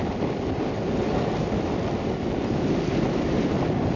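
Wind buffeting the microphone outdoors: a steady, low, uneven rumble.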